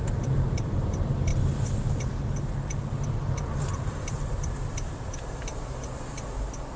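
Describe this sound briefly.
Car interior road noise: a low engine and tyre rumble that eases off as the car slows in traffic.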